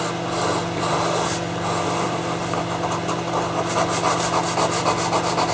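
Pastel pencil rubbing across pastel paper in short shading strokes, a soft irregular scratching.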